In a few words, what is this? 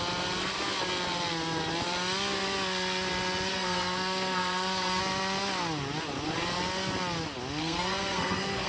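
chainsaw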